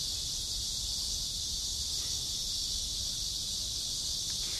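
Steady, high-pitched drone of an insect chorus, an unbroken shrill hiss with no change in level.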